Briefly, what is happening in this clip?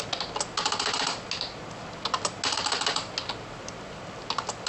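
Computer keyboard typing in several short bursts of rapid keystrokes, with pauses between them.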